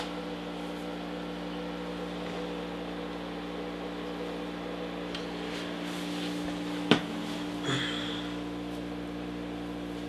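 Steady hum of a kitchen appliance, several even tones held throughout, with a sharp knock about six and a half seconds in and a softer one a second later.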